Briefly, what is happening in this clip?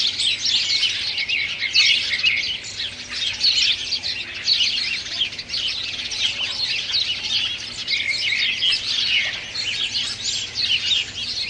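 A dense chorus of many small birds chirping and twittering at once, without a break.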